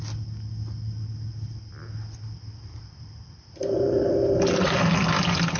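Discharge pulse of a bladder pump: about four seconds in, a sudden gurgling sputter as air-driven water reaches the end of the discharge tube, then a stream of groundwater pouring and splashing into the FieldSink bucket. The compressor squeezing the bladder is pushing out one pulse of water.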